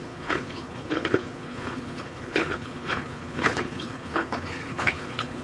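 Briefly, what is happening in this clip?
Chunks of cornstarch crunching as they are chewed.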